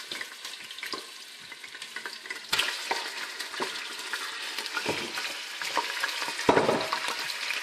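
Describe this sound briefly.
Raw meat chunks sizzling as they are dropped one by one into hot olive oil in a stainless steel pot, with small knocks as pieces land.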